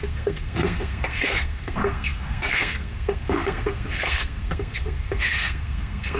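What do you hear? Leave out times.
Metal filling knife scraping and folding two-part filler on a flat mixing board.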